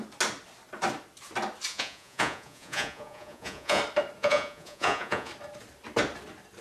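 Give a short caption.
Irregular knocks, clicks and rubbing of an aluminium-and-silicone intake air tube being handled and pushed into place in an engine bay.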